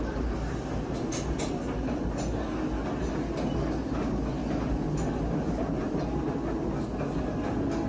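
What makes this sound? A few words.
log flume ride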